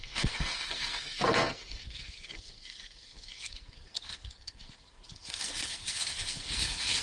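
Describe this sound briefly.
Aluminium foil being unrolled, torn off the roll and crumpled by hand.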